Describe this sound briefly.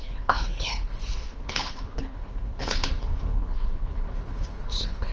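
Close-miked eating sounds of fried chicken.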